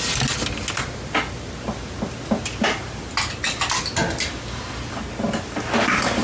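Scattered light clicks and taps of hard plastic as a Transformers action figure is picked up and handled on a tabletop.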